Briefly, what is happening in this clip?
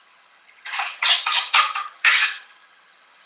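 A spoon scraping and knocking against a plate as it stirs flour and egg into a thick batter.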